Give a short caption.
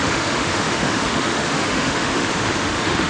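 River water rushing steadily over rocks in a shallow, white-water riffle.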